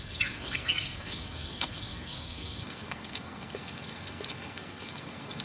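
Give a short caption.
Jungle insects trilling in a high, rapidly pulsing, steady chorus, with short bird chirps and a few sharp clicks.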